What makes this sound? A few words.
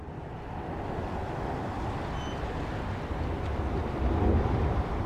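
jet engine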